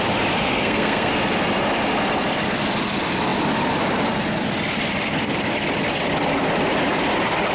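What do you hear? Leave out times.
A pair of Class 47 diesel locomotives, Sulzer 12-cylinder engines, working hard as they pull a train away from a station.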